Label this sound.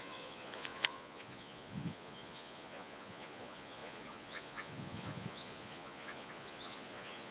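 duck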